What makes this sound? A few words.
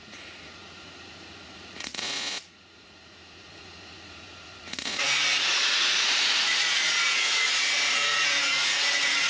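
angle grinder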